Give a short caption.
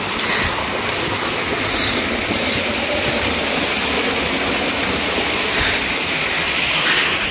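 Steady rushing of a small stream of water pouring down a stone wall into a channel.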